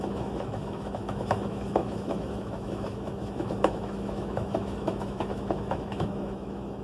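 A plastic spoon stirring liquid in a plastic jug, knocking and scraping against the sides in quick, irregular clicks.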